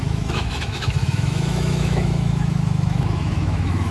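A small motorcycle engine idling close by, running steadily with an even low pulse.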